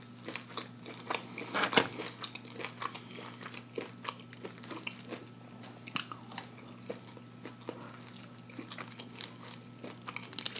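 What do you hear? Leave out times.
Close-up mouth sounds of someone eating breaded fried catfish: irregular crunching, biting and wet chewing clicks throughout, as she picks the fish apart with her fingers. A steady low hum runs underneath.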